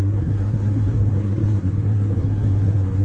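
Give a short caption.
Old two-stroke snowmobile engines running on a snow-packed trail, the pitch rising and falling with the throttle.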